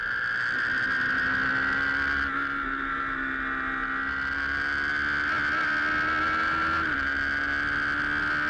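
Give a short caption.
Radical SR3 RS racing prototype's engine heard from its open cockpit at full racing revs.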